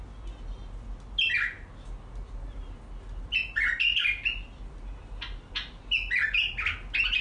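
Thin clear plastic cups squeaking and crackling as they are pressed into one another to build a stack, in three short bursts about one and a half, three and a half and six and a half seconds in.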